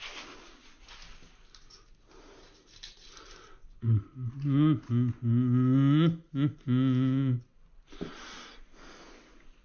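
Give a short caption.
A tiler's trowel scraping and spreading mortar in short, irregular strokes.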